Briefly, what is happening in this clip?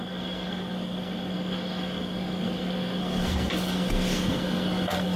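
Icom IC-201 transceiver on the bench.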